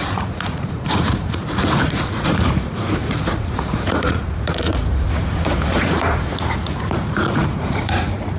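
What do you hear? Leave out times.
Great Pyrenees puppy chewing and gnawing a blue plastic toy.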